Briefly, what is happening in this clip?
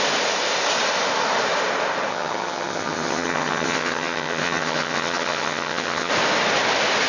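Storm surf on the Black Sea breaking on a pebble beach and washing around rocks: a loud, constant rush that swells and eases with each set of waves.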